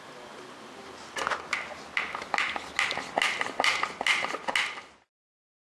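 A quick series of about ten sharp taps or clicks, two or three a second, each with a short ring. They stop suddenly about four and a half seconds in.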